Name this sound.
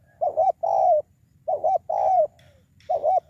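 dove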